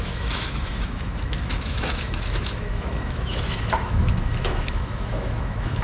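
Cat crunching dry kibble, with scattered short crisp crunches over a low steady background rumble.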